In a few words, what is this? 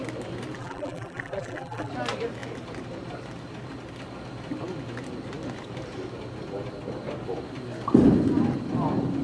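bowling pins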